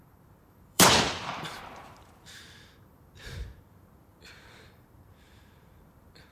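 A single gunshot about half a second in, sharp and loud with an echoing tail that dies away over about a second. It is followed by a low thump and a string of short, gasping breaths.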